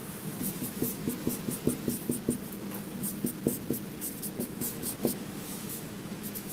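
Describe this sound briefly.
Dry-erase marker writing on a whiteboard: a run of short, quick strokes and taps as single letters (T and F) are written down a column, one after another.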